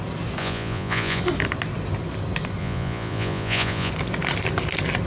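Thin plastic food packaging crinkling and crackling as it is handled and torn open, in two bursts: one about a second in and a louder one about four to five seconds in.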